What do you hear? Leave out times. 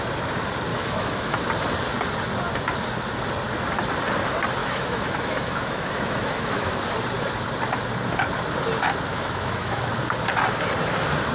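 Sea washing against a rocky shore, a steady rush mixed with wind on the microphone, with scattered short, sharp knocks through it.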